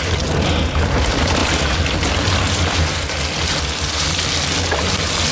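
Off-road motor vehicle driving fast along a wet forest track: a steady low engine drone under rushing wind and the wet hiss of tyres on mud and water.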